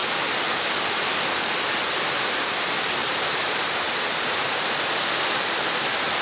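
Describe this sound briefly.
A high waterfall of about 85 feet: falling water rushing steadily, without a break.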